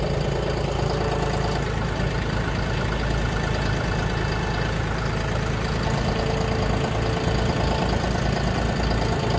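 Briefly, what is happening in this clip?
John Deere compact tractor's diesel engine running steadily as it is driven, heard from the driver's seat.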